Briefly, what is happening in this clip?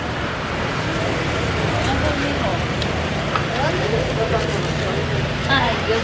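Street traffic with a steady low engine rumble and faint voices.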